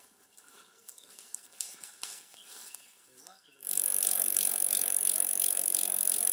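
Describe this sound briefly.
Bicycles riding past on a paved path.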